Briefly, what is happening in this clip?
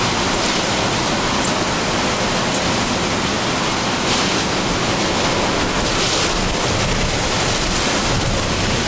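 Hurricane Ida's wind and rain: a loud, steady rush of noise that swells a little at times, with wind hitting the microphone.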